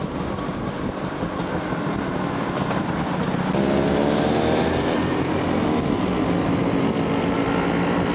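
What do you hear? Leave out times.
Motor scooter engines running as a group rides along, the nearest engine's note rising several times as it speeds up.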